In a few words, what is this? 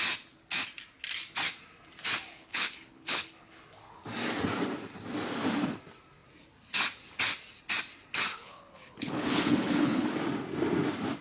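spray can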